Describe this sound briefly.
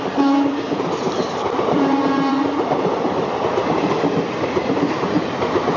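Express passenger coaches rolling past at speed with a steady clatter of wheels on rail joints.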